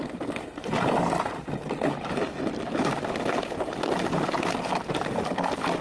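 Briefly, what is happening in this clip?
Footsteps crunching in snow, mixed with a plastic bottle toy scraping and rattling as it is dragged over the snow with puppies tugging at it.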